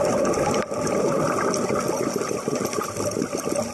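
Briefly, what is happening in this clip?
Scuba diver breathing through a regulator underwater: long bursts of exhaled bubbles crackling and gurgling, alternating with shorter hisses of inhalation, over several slow breaths.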